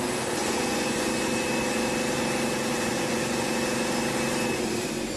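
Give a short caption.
2018 Cummins X15 inline-six diesel engine running on a test stand.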